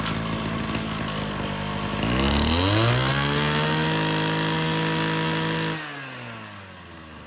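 Two-stroke engine of a used TA33 brush cutter (36 mm bore) starting on a pull and idling. About two and a half seconds in it revs up to a high steady speed. It holds there for about three seconds, then drops back toward idle when the throttle is released.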